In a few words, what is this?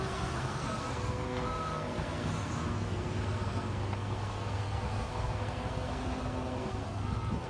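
backup alarm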